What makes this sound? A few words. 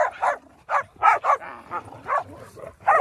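dogs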